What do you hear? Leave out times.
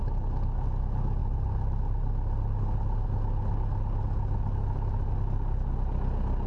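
Single-engine Cessna's piston engine and propeller running steadily while the plane taxis, heard from inside the cockpit as a low, even drone.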